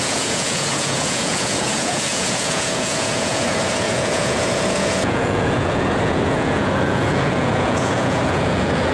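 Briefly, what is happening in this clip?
Dragon-themed kiddie roller coaster train rolling along its steel track: a steady rail rumble and clatter over the general din of a large hall.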